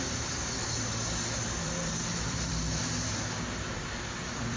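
Reverse osmosis water purifier running: a steady pump hum under a loud hiss of water through the flowmeter and valve. The hiss eases somewhat about three and a half seconds in.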